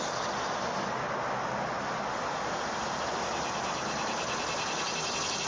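Steady hiss and rumble of distant road traffic. Insects begin chirping faintly near the end.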